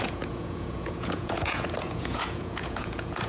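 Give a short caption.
Paperboard sleeve of a prepared-meal package handled and turned over in the hands.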